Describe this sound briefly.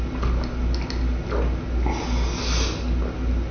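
A person drinking soda from a glass: quiet sips and swallows with soft breaths.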